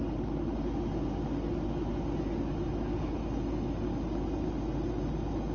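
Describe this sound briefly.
Steady cabin noise inside a Boeing 737-700 airliner: the deep, even rumble of its CFM56-7B turbofan engines and the airflow over the fuselage, with no change in level.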